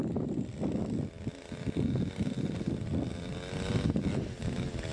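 An engine running steadily, its hum clearest in the second half, with wind rumbling on the microphone.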